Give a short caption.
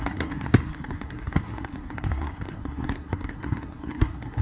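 Aerial fireworks display: shells bursting in many bangs in quick succession.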